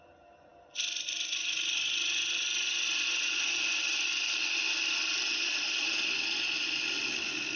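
Spindle gouge cutting across the face of a spalted beech disc spinning on a wood lathe, a loud even hiss of the cut that starts suddenly about half a second in and eases off near the end, over the lathe's steady hum.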